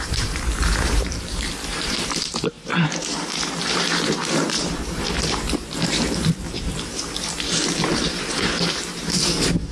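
Irregular crunching and clicking of footsteps and pack-goat hooves on a steep, rocky trail, over a steady low rumble.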